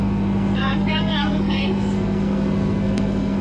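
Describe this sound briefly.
A steady low mechanical hum running throughout.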